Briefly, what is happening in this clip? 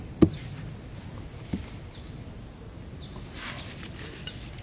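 A machete striking a wooden stick set in a hole in sandy ground.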